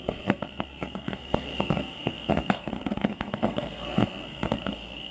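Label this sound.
fireworks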